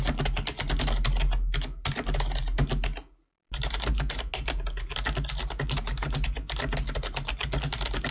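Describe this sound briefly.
Rapid, continuous typing on a Razer Cynosa Chroma membrane keyboard: quiet, mushy key presses with no click, over a steady low hum. The typing stops for a moment a few times.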